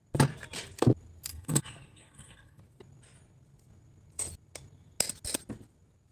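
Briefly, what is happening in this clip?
Stationery being handled, heard as a string of sharp clicks and knocks.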